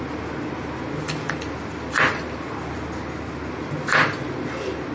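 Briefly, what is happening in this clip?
Large kitchen knife cutting through raw potato and striking a wooden cutting board: about nine sharp knocks.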